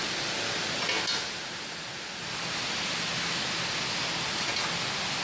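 Two short metallic clinks about half a second in, as a steel pipe is set over a new washing-machine drum bearing in a press, with another faint click near the end. Under them runs a steady rushing noise with a low hum.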